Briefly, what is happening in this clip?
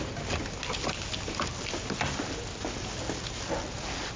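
Clatter of food preparation at a gimbap counter: irregular small knocks and clicks throughout.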